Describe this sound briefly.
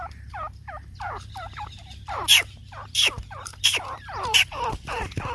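Grey francolin (desi teetar) calling.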